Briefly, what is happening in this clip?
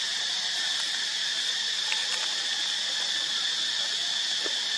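Continuous insect chorus, a steady high-pitched drone that doesn't let up, with a few faint ticks.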